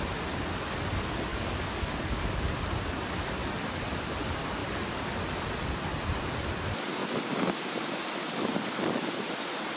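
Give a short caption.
A mountain-creek waterfall in heavy flow, swollen by days of rain: a steady, loud rush of falling water, with white water tumbling over boulders.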